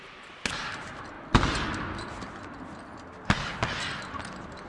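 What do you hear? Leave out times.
Fists punching a heavy punch bag.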